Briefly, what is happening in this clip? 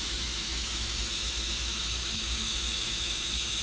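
Steady hiss with a faint low hum, unchanging throughout: background noise with no distinct events.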